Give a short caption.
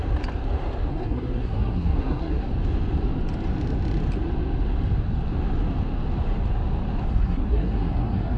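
Steady rumble of wind and rolling noise from a moving bicycle on a paved road, heard from a bike-mounted camera.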